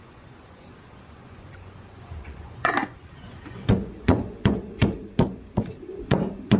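A stone pestle (ulekan) striking lemongrass and galangal in a volcanic-stone mortar (cobek), bruising them in ground spice paste. About three seconds in comes a string of sharp knocks, roughly two to three a second.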